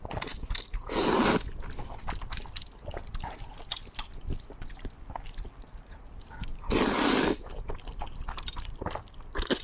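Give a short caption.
Close-miked slurping of thick wheat noodles in mushroom and meat sauce.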